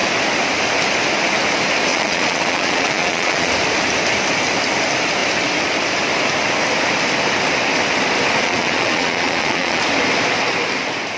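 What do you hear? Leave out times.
Heavy rain falling steadily, a dense even hiss.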